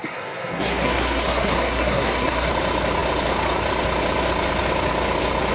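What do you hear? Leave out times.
Fire engine's diesel engine running steadily, a loud even drone with a low rumble and a faint held tone.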